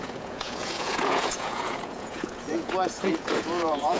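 Men's voices talking, with a single sharp click about half a second in and a brief rustle a little over a second in.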